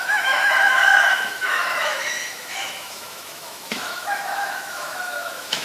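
Domestic rooster crowing: one long, loud crow over the first few seconds, then a second, fainter crow about four seconds in. Two short clicks are also heard.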